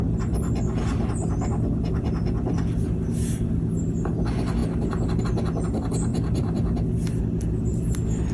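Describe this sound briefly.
A coin scraping the scratch-off coating from a paper lottery ticket.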